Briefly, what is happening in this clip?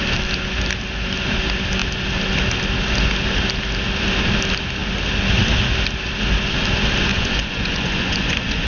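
Sport motorcycle cruising at road speed on a wet road: a steady rush of wind and road noise over a steady engine drone.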